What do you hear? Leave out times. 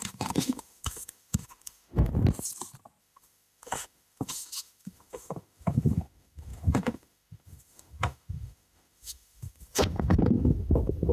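Irregular knocks, thumps and scrapes from handling gear and the camera in a canoe.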